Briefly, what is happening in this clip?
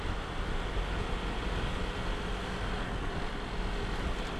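Onboard sound of a Honda PCX scooter riding at road speed: steady wind and road rush over the hum of its single-cylinder engine.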